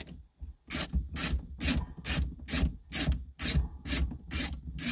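Screwdriver with a T20 Torx bit backing out a radio mounting screw in a 2013 Volkswagen Golf dash, in repeated turning strokes, with a short rasping click on each stroke about twice a second.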